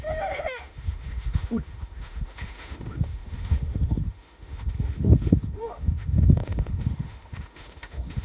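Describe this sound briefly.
A small child's high-pitched vocalizing without words.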